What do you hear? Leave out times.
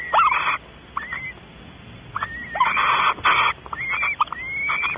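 Barn owls calling.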